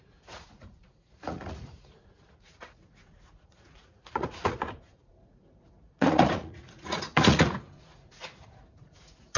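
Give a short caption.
Large hammer striking a metal gas pedal arm clamped in a bench vise, bending its top section down.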